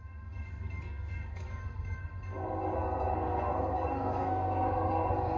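Diesel freight locomotive rumbling. About two seconds in, a multi-chime locomotive air horn starts and holds one long, steady chord.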